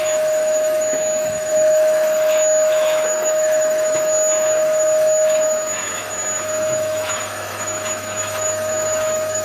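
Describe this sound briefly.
Dyson DC08 cylinder vacuum cleaner switched on.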